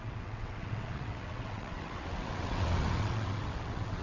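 Steady city road traffic: engines of cars and buses running, with a continuous low hum and general road noise.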